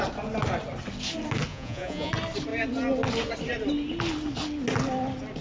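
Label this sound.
basketball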